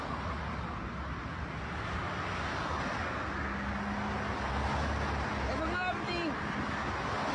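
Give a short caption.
Steady outdoor road-traffic noise with wind rumbling on the microphone.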